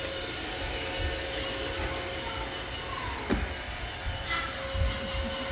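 Roomba robot vacuum running with a steady whir and a constant hum, with a short knock a little past halfway.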